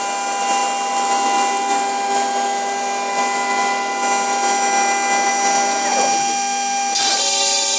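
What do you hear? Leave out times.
Homemade CNC router running: its spindle and stepper motors give a steady whine of several held tones as the spindle moves down toward the board.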